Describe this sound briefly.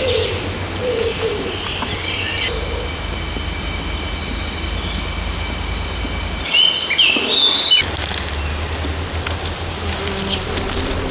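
Woodland ambience: many birds chirping and singing.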